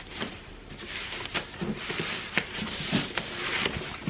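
Foam packing wrap rustling and crackling as it is unwrapped and lifted by hand, in irregular small clicks and scrapes.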